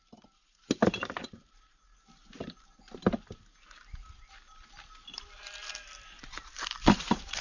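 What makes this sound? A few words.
sheep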